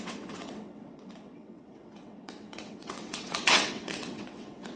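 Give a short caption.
A small paper sachet of vanillin being torn open and handled, in clusters of crinkling, crackling rustles.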